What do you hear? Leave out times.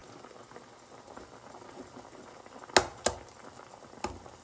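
Ramyun noodles boiling in a speckled enamel saucepan, bubbling steadily while chopsticks stir them.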